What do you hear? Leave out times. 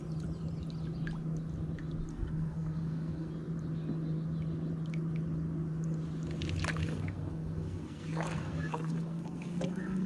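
Kayak paddle strokes: the blades dip and drip into the water with a few soft splashes.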